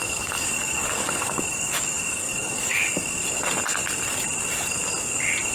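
Night chorus of crickets and other insects, a steady trilling held at a few fixed pitches. Scattered small clicks and rustles sound over it, with a few sharper clicks about four seconds in.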